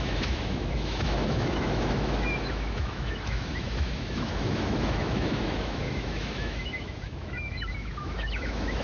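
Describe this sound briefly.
Waves washing onto a sandy beach.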